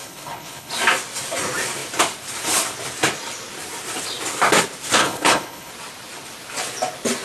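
Scattered light knocks and rustling as a small decorative party cylinder in a printed fabric cover is set on top of a stack and adjusted by hand, with a cluster of sharper knocks about four and a half seconds in.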